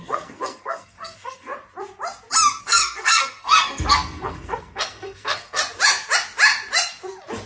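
A litter of young puppies yelping and squealing in short, high, falling cries, several a second and overlapping. There is a brief low rustle about three and a half seconds in.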